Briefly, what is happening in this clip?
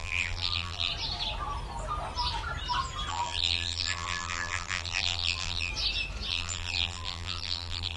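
Birdsong from several birds: many short chirps, trills and twitters, one after another, over a low steady rumble.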